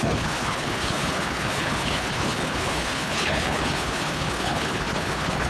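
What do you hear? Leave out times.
Steady rushing of shallow river water flowing over the gravel, with a few brief splashes standing out from it.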